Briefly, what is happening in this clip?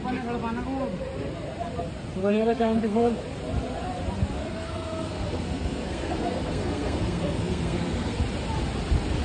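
Steady rush of Kempty Falls pouring into its bathing pool, with a crowd's chatter over it.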